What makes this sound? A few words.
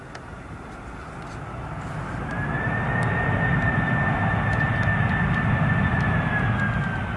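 jet airliner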